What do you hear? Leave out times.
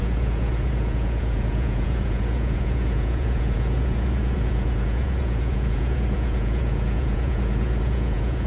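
Tractor engine running steadily while the tractor is driven slowly over sand, heard from on board: a constant low drone.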